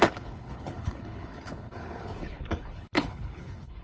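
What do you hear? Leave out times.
Skateboard wheels rolling on concrete, with several sharp clacks of the deck and trucks hitting the ground.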